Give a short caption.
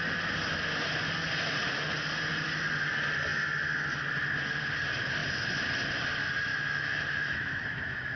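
Snowmobile engine running under way, its pitch rising and falling as the throttle is opened and eased.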